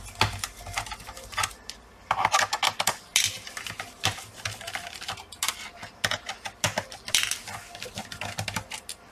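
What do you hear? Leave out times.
Irregular small clicks and taps of a screwdriver turning out the screws of a laptop's plastic bottom cover, with loose screws dropped into a plastic parts box.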